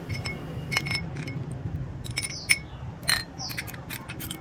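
Metal tweezers clinking and tapping against a drinking glass while a small watch part is moved about in cleaning liquid. The result is a scatter of light, short clinks, each with a brief glassy ring.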